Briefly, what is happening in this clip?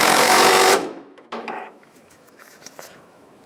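Cordless impact wrench hammering engine mount bolts tight.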